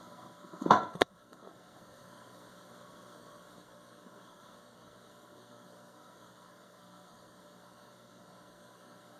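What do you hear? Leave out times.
Steady faint electrical hum.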